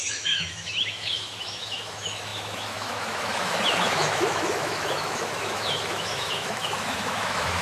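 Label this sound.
stream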